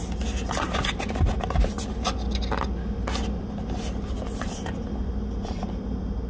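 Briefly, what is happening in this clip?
Cardboard product box handled and opened by hand.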